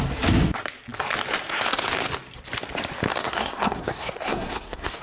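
Plastic mailer bag crinkling and rustling as it is pulled open and off the cardboard boxes inside, with a couple of dull knocks from handling the package near the start.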